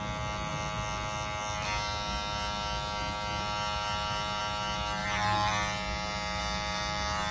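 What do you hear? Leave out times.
Electric hair clipper buzzing steadily as it trims hair around the ear, its tone shifting slightly a few times.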